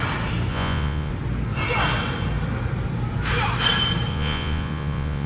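Bo staff kata: short airy whooshes about every two seconds, over a steady low hum.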